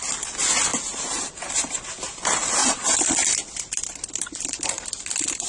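A cardboard product box and its packaging being handled and emptied: irregular rustling and scraping with light clicks and knocks, loudest about halfway through.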